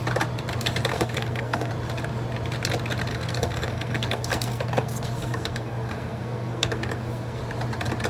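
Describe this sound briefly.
Typing on a computer keyboard.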